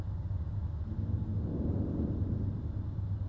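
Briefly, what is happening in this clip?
Motorcycle engines idling steadily, the nearest being a Honda Transalp 650's V-twin.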